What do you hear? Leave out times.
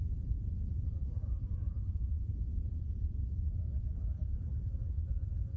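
A steady deep rumble with no distinct events.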